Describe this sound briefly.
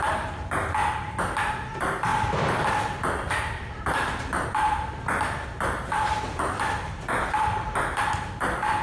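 Table tennis rally.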